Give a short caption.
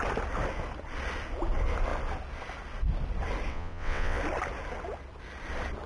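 Someone wading through knee-deep marsh water: a string of irregular swishing splashes as the legs push through, over a low wind rumble on the microphone.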